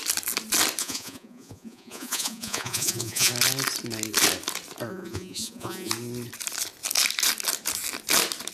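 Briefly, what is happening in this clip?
Baseball card pack wrappers torn open and crinkled by hand, in repeated bursts of crackling with short pauses between packs.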